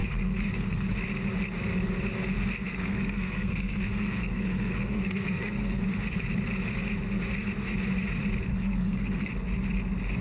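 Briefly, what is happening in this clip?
A car driving at highway speed: a steady low engine and road rumble with a hiss of wind and tyres.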